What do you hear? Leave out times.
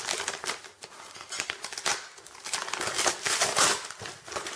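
Brown paper package crumpling and crinkling as hands tear and cut it open: irregular rustling.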